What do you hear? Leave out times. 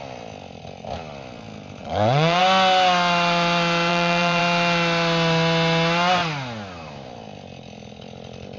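Two-stroke chainsaw cutting an oak log into blocks: it idles.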